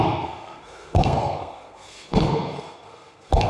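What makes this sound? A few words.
door knock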